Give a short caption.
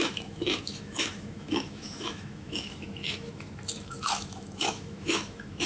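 Raw carrot sticks being bitten and chewed close to the microphone.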